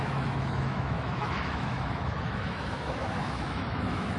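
Steady outdoor noise of wind buffeting the microphone over passing road traffic, with a low steady hum that stops about a second in.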